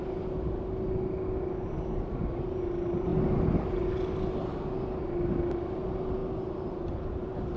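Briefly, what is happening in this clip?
Bixpy electric kayak motor running steadily in low gear, holding the kayak in position against the tide, with a steady hum over a constant rush of background noise.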